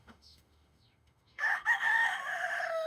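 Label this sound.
rooster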